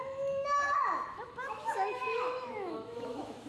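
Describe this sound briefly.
Young children's excited babble and squeals, with short yelps from a dog among them.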